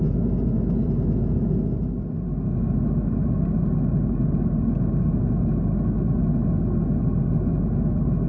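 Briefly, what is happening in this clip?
Airbus A330-300 airliner heard from inside the cabin: a steady, loud rumble of jet engines and airflow.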